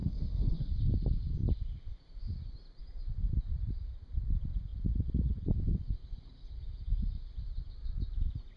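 Wind gusting against the microphone in uneven surges, with a faint high-pitched chirring in the background.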